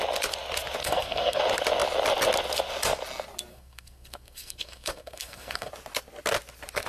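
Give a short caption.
Vintage FM/AM radio static with scattered crackles and pops.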